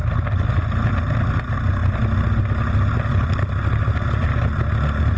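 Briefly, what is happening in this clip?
Honda GX160 single-cylinder four-stroke engine of a racing kart running hard at speed, loud and close from on board the kart, with a steady, even drone that barely changes.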